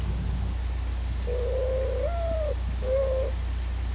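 Mourning dove cooing: a long, low coo that steps up in pitch and falls away, followed by a short coo. It is a parent's call announcing feeding time to its squabs.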